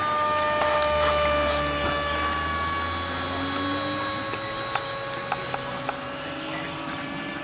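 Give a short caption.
Radio-controlled model aeroplanes flying overhead.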